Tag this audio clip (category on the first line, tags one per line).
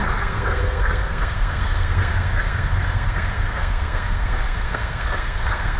Soundscapes > Nature
alice-holt-forest
phenological-recording
soundscape
nature
natural-soundscape
meadow
raspberry-pi
field-recording